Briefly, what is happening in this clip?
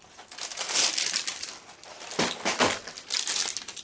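A cardboard box being opened, with a few scattered taps and a short scrape.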